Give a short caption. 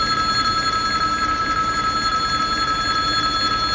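Level-crossing warning bell ringing continuously at an even level, the alarm that sounds with the flashing red lights while the barriers are down for an approaching train.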